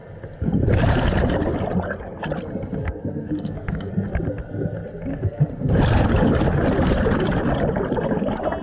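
Scuba regulator exhaust bubbling underwater as a diver breathes out. There are two long exhalations about five seconds apart, each a loud rush of bubbles, with quieter breathing between them.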